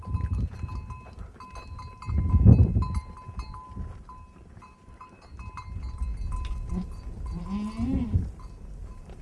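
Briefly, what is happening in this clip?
Small bells on a herd of goats clinking irregularly as the animals move.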